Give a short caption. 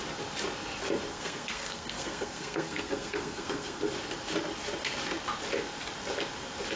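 Fingers patting and pressing soft wheat-flour roti dough flat on an oiled banana leaf: faint, irregular soft pats and taps.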